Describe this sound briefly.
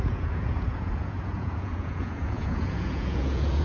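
Road traffic.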